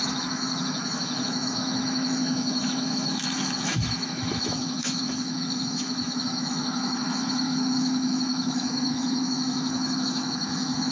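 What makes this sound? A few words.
water splashing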